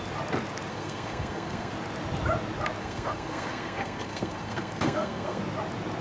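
A car's driver door being handled and opened, with latch and handle clicks and a sharp clack about five seconds in. A dog barks faintly now and then.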